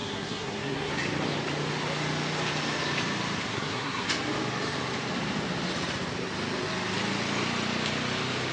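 Busy street ambience: a steady wash of traffic noise, with a motor vehicle's engine hum passing close by about one and a half seconds in and again near the end.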